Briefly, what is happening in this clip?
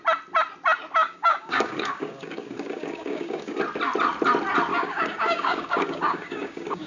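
A flock of domestic turkeys calling.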